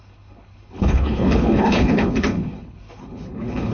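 A Peugeot Boxer van's sliding side door rolling along its runner: it starts suddenly about a second in and runs for about a second and a half, then after a short lull it rolls again, growing louder toward the end.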